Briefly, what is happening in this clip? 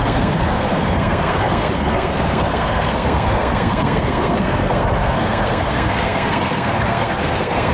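Indian Railways express train passing close at about 105 km/h on straight track.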